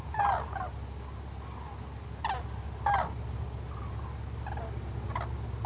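Common cranes calling: short, hoarse trumpeting calls, several in a row at irregular intervals, some with a falling end, over a steady low hum.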